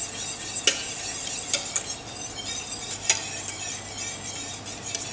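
Wire whisk stirring a thin liquid in a stainless steel saucepan: a steady swishing, with several sharp clinks of the whisk against the pan.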